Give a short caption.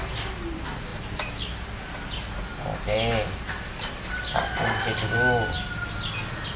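Hands handling the parts of a new miter saw while assembling it.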